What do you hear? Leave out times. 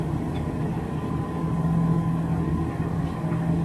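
A steady low mechanical hum with a faint constant higher tone above it.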